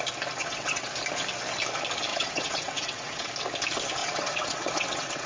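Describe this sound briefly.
Cornstarch-dusted chicken drumettes frying in hot oil in a cast iron skillet.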